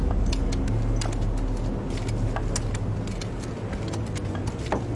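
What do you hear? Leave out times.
Blizzard wind as a steady low rumble, with scattered sharp knocks of pickaxes striking frozen ground.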